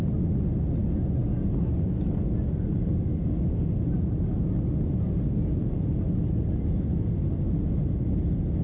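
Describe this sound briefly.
Cabin noise of a Boeing 767-300ER on the ground, heard from a seat over the wing: a loud, steady, low rumble of the jet engines and the aircraft rolling.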